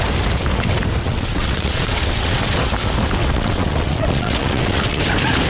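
Gale-force wind buffeting the camera microphone: a loud, steady rushing roar, heaviest in the low end, with no letup.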